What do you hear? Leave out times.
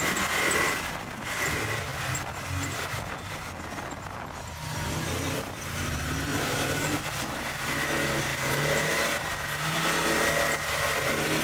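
Off-road vehicle engines running and revving.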